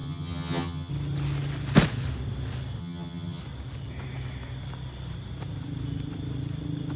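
Crickets chirring over a steady low hum, broken about two seconds in by a sharp thud, the loudest sound, with a softer knock just before it.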